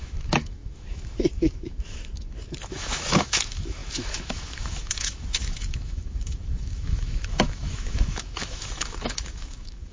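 A small freshly caught fish flopping and slapping on the ice, with sharp irregular knocks and clothing rustle as it is handled and grabbed, over a steady low rumble.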